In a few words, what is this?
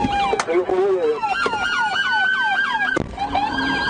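siren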